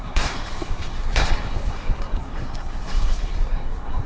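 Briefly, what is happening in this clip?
Waste water pouring and splashing from a portable cassette toilet as it is emptied into a toilet bowl.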